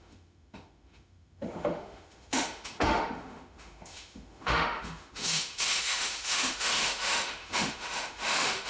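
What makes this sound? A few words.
handling noise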